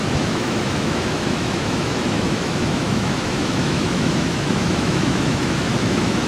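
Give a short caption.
Steady, even rushing noise, deepest and strongest low down.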